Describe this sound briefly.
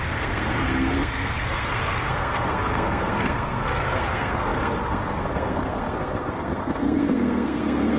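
Enduro motorcycle engine accelerating in repeated runs, its pitch climbing through each gear and falling away as the throttle is shut, heard from a helmet-mounted camera.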